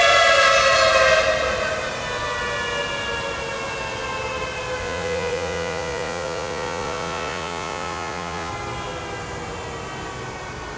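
Federal Signal Thunderbolt 1000AT outdoor warning siren winding down at the end of a full-alert test: its tone falls slowly in pitch and fades, dropping sharply in level about one and a half seconds in. The horn does not rotate because its rotator is broken, so the tone holds steady instead of swelling and fading.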